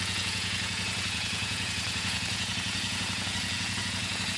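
Royal Enfield Interceptor 650's parallel-twin engine running steadily at low revs, with no revving, under an even hiss of rain and wet road.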